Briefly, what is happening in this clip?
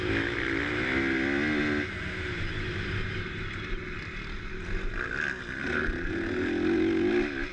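Motocross dirt bike engine, loud and close, revving hard with its pitch climbing again and again through the gears and dropping as the throttle is eased.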